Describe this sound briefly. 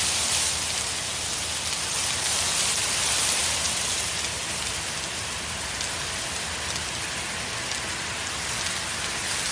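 Forest fire burning.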